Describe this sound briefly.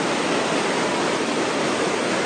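Floodwater rushing and churning through a subway tunnel, a loud steady rush of water with no break.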